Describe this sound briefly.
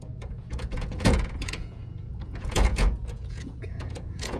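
A series of sharp clicks and knocks, about six in all, from hand tools and metal parts being handled while wires are taken off and refitted on an air conditioner's contactor, over a steady low hum.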